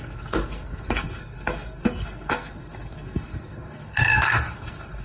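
A kitchen utensil knocking against a cooking pan four times as cooked pasta is tipped into cream sauce, then a louder, ringing metal clatter about four seconds in.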